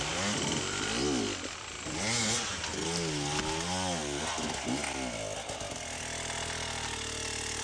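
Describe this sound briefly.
Beta enduro motorcycle engine revving up and down over and over, its pitch rising and falling with each blip of the throttle as the bike crawls up a rocky climb under load.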